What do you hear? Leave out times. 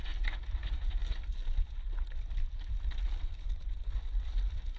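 Mountain bike rolling down a loose gravel track: wind buffeting the chest-mounted camera's microphone with a heavy low rumble, over tyres crunching on stones and the bike rattling.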